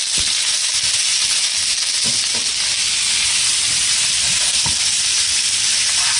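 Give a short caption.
Lamb ribs sizzling steadily as they fry in oil in a nonstick pan, with occasional short knocks from a wooden spatula stirring them.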